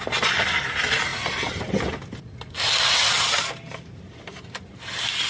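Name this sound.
tool handling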